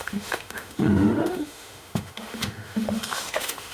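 A black hound puppy and a black retriever puppy play-fighting, mouthing and biting at each other's jaws: short low growls and scattered clicks and snaps, with a louder rough burst about a second in.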